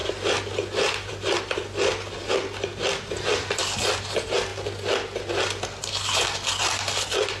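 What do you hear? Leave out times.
Chunks of freezer ice being bitten and chewed close to the microphone.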